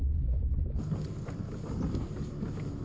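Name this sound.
kayak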